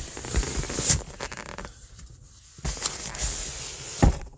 Sound effects > Vehicles
VEHMech-Samsung Galaxy Smartphone, CU Drink Cup Holder, Push In, Pull Out Nicholas Judy TDC
A drink cup holder pushing in and pulling out from car.